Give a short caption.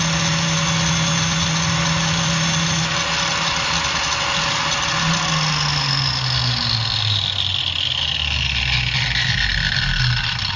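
Angle grinder running steadily while a 2.4 mm tungsten TIG electrode, turned slowly in a cordless drill, is ground to a point against its disc.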